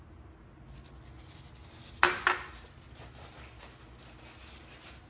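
A bottle set down on a hard kitchen counter: two sharp knocks close together, followed by faint rustling of a paper towel being handled.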